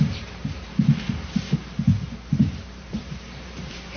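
Irregular soft low thumps and bumps, several a second, fading out shortly before the end.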